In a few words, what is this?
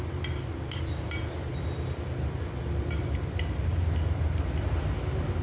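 cutlery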